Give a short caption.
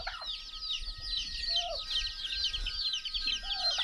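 A brood of young chicks peeping continuously in a brooder cage, many high piping calls overlapping, with a few lower calls from the broody hen among them.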